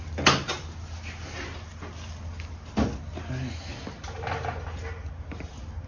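Two sharp knocks about two and a half seconds apart over a steady low hum.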